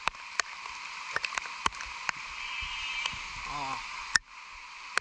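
Rain falling with a steady hiss, with many sharp ticks of raindrops striking the phone close to the microphone. A person's voice is heard briefly a little past the middle.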